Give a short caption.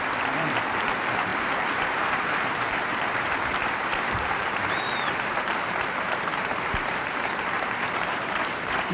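A large audience applauding steadily in a hall, with scattered voices in the crowd mixed into the clapping.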